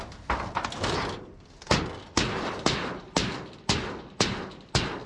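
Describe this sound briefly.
Old sheet-metal roofing panels being pried up and torn off.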